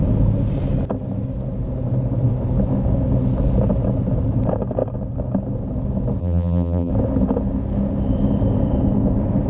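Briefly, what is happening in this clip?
Motorcycle engine running steadily at road speed, with a low engine hum and road and wind noise that dip and swell slightly as it rides.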